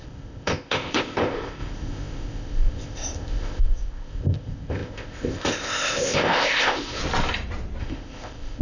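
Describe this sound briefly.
Claw hammer tapping small nails into a wooden drawer frame in quick runs of light blows, three bursts of them, the blows getting harder within each run.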